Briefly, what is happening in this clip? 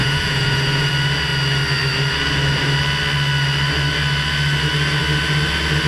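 FPV model aircraft's motors and propellers, heard through its on-board camera, giving a steady high-pitched whine over a low hum. The pitch shifts slightly with the throttle.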